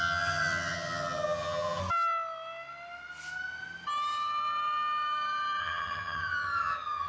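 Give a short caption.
Road traffic noise with a couple of brief high chirps.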